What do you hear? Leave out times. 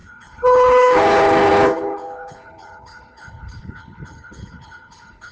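Railroad grade-crossing warning bell ringing steadily, with a low rumble under it for much of the time.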